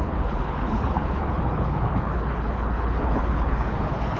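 A steady low rumbling noise with no distinct events.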